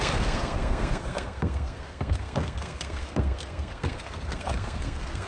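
Kayak moving on the sea, with wind buffeting the microphone and water splashing. From about a second in, irregular sharp slaps and knocks come every half second to a second.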